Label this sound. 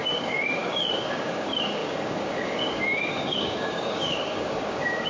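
bird chirps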